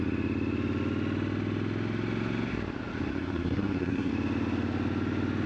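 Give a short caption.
Triumph Scrambler 1200 XC's 1200 cc parallel-twin engine pulling the bike along, heard from the rider's seat. Its note rises with the revs in each gear and dips briefly at each gear change, several times over.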